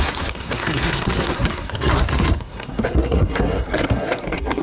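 Hands rummaging in a cardboard box of packed kitchen items: newspaper packing rustling and crinkling, with many small clicks and knocks of plastic utensils and gadgets against each other.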